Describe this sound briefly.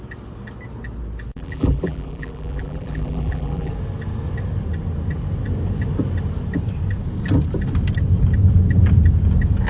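Inside a moving car.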